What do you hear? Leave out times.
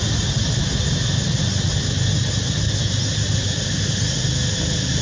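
Steady outdoor background noise: a low rumble with an even high hiss over it, and no distinct calls.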